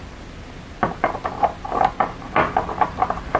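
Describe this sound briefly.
A small glass nail-polish bottle being handled and its cap unscrewed.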